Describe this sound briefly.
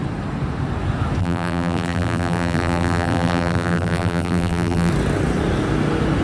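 Street traffic going past, vehicles swelling and fading.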